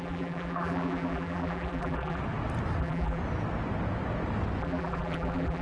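Steady low rumble of city traffic noise, with a few faint clicks.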